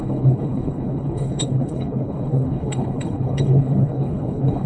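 Steady low rumble and hum of a Boeing 787 airliner cabin in flight, with several light clinks of a fork against a china bowl starting about one and a half seconds in.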